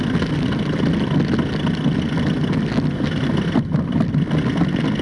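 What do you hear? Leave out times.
Ultralight trike's pusher engine and propeller running steadily on the ground.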